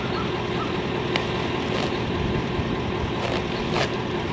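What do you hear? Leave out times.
Pickup truck engine idling steadily, with scattered light clicks over it.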